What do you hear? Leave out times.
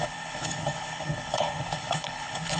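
Milwaukee cutters working a thin brass strip: scattered sharp clicks at irregular spacing as the jaws are squeezed and repositioned. The strip is not cut through by hand.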